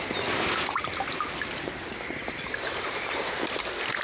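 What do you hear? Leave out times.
Shallow water splashing and trickling as a carp is released from a floating unhooking mat.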